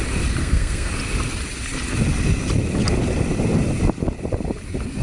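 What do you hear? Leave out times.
Wind buffeting the camera microphone and mountain bike tyres rumbling over a dirt trail on a fast descent, with occasional knocks and rattles from the bike over rough ground.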